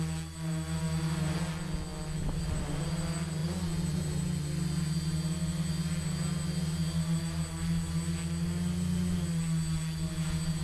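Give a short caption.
Electric motors and propellers of a small drone in flight: a steady whine whose pitch keeps drifting up and down as the motors change speed, with a thin high tone held underneath.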